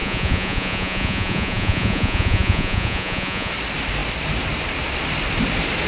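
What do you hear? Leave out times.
Heavy tropical rain pouring steadily onto a road and the shop-front pavement.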